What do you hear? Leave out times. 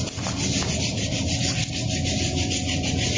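Hand scrubbing of a Honda TMX 125 drum-brake part.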